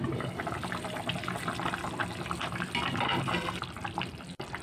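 Duck curry simmering in a pot, bubbling with a stream of small pops that grow a little louder around the middle.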